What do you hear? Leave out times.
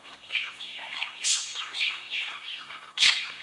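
Several budgerigars (pet parakeets) chattering without a break: a dense warbling stream of chatter.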